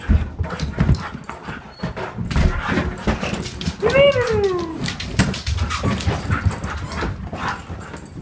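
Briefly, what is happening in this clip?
Husky vocalizing in whining, howl-like calls.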